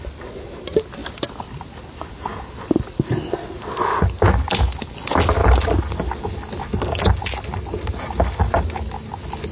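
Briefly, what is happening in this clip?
Handling noises as a shot snakehead is hauled up on the crossbow's line through the branches: leaves and twigs rustling with scattered knocks and clicks.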